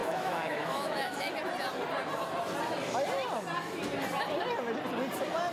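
Speech only: several voices talking over one another in steady chatter.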